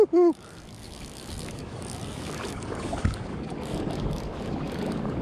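A man laughing excitedly, a quick run of short 'ha's that ends about half a second in, then a steady rush of river water and wind on the microphone that slowly grows louder.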